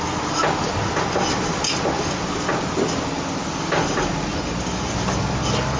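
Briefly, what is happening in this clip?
Metal hand tools clinking and knocking as a tap and T-handle tap wrench are handled and set into a hole in a metal plate held in a bench vise. There are a dozen or so light separate clinks.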